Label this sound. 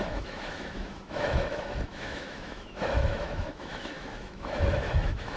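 breathing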